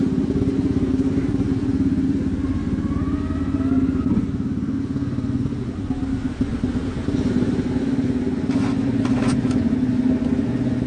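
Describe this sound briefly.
Steady motor hum, like a vehicle engine running at a constant speed.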